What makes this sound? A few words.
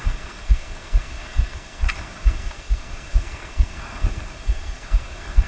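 footsteps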